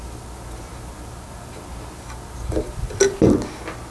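Small metallic clicks and a louder knock near the end from handling a 1/16-inch hex key and a black spool knob on a metal control panel, over a steady low hum.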